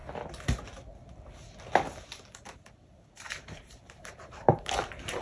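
Pages of an open picture book rustling and bumping as the book is lifted up, turned to show the pictures, and laid back down: a few short, irregular crinkles and soft knocks, the loudest near the end.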